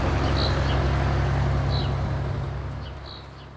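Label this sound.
hovercraft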